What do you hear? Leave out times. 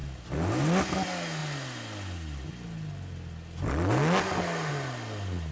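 Porsche 996 Carrera flat-six with an iPE aftermarket exhaust (headers, cat pipes, valved muffler) being free-revved in repeated throttle blips.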